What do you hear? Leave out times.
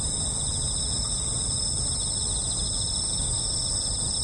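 A chorus of night insects calling continuously, several high-pitched trills layered at different pitches without a break, over a low steady rumble.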